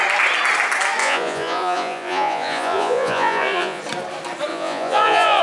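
Football crowd and players shouting and talking, several voices at once, loudest in the first second or so.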